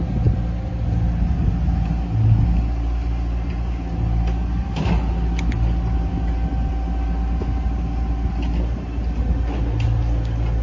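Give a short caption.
A nearby motor running steadily with a low, even hum, with a few short clicks scattered over it.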